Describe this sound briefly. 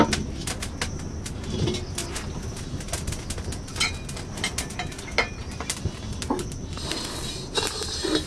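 Coriander seeds, black peppercorns and other whole spices dry-roasting in an iron wok, a steady rustling hiss as a wooden spatula stirs them.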